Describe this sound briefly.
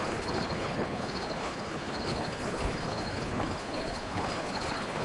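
Sea ambience: steady surf and wind, slowly fading.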